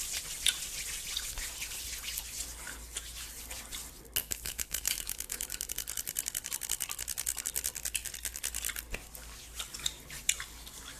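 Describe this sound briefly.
Bristle brush scrubbed back and forth close to the microphone. Scattered soft clicks come first.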